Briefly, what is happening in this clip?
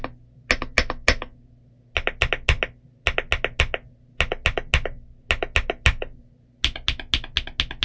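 Mchose GX87 aluminum TKL mechanical keyboard with KTT Vintage White linear switches on a polycarbonate plate and doubleshot PBT Cherry-profile keycaps being typed on. A stretch of typing, a short pause.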